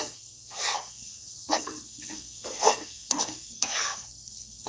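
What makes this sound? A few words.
spatula stirring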